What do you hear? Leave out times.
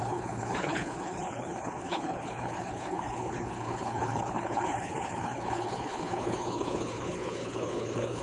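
Diesel engines of a JCB 3DX backhoe loader and a Mahindra 475 DI tractor running steadily while the backhoe loads soil, giving an even drone with a few faint knocks.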